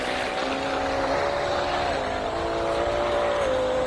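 Electric motor of a 3D-printed RC jet boat driving its jet pump: a steady whine over a rushing hiss, stepping in pitch a few times as the throttle moves, mostly settling lower toward the end. The motor is now spinning the right way after two of its wires were swapped.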